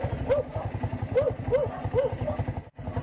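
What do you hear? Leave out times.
Motorcycle tricycle engine idling with a steady rapid putter, while a husky puppy whines in short repeated cries.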